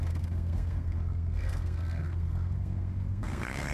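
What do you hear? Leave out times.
An off-road vehicle engine running hard while riding, its pitch stepping up and down with throttle and gear changes, with repeated bursts of rushing noise.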